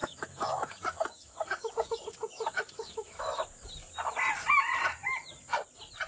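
Chicks peeping rapidly, a steady run of short, high, falling cheeps, from under a brooding hen. The hen gives a harsh, louder call about four and a half seconds in, the loudest sound here.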